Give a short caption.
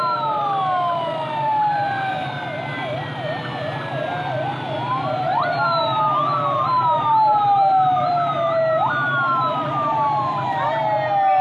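Several police sirens sounding at once from a passing convoy.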